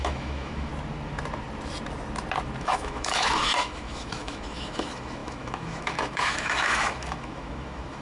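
Small cardboard box and its paper insert handled and opened by hand: cardboard and paper rustling and scraping with a few light clicks, in two busier stretches about three seconds in and again about six seconds in.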